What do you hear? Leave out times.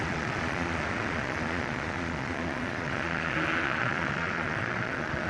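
Montréal métro MR-73 rubber-tyred train running along the station platform.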